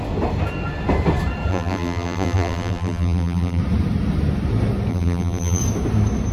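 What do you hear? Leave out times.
Tosaden streetcar running, its nose-suspended (tsurikake) traction motors humming and whining over a steady rumble, with the wheels clacking over rail joints.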